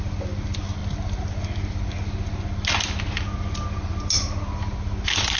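A metal cookie cutter and chocolate cookie dough being handled on a plastic-wrapped counter, over a steady low hum. There is a faint rustle about three seconds in and a sharp metallic click a little after four seconds, then crinkling near the end.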